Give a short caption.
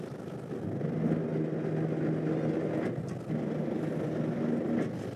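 Fishing boat's engine running under wind and sea noise.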